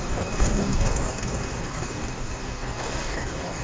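Steady whirring hum of a dehumidifier running inside a small greenhouse enclosure, with a few faint clicks.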